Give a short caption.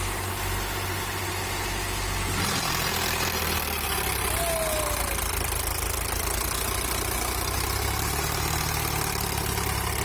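Sonalika tractor's diesel engine running steadily under load as it hauls a fully loaded trolley of soil through mud.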